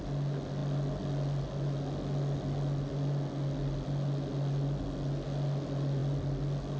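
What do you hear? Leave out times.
Rigid inflatable speedboat's engine running at a steady pitch at cruising speed, a constant low drone, with the rush of wake water and wind over it.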